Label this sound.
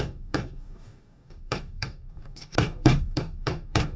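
hammer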